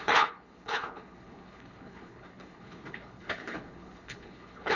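A disposable aluminium foil pan and a plastic-wrapped package of ribs being handled: short crinkling and rustling bursts, the loudest as the pan is set down at the start, then a few smaller ones as the bag is lowered into the pan.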